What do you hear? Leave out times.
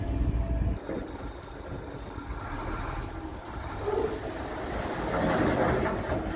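Shacman dump truck tipping its load of rock and soil.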